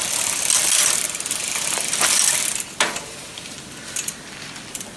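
Bicycle chain and drivetrain turned by hand, the chain running through a degreaser-soaked rag. Faint mechanical ticking, with sharper clicks about a second and three seconds in.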